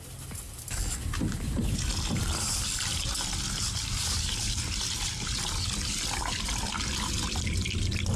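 Water running from the spigot of a plastic water jug into a small metal camping pot of rice, rinsing the rice. The flow gets much louder about eight seconds in.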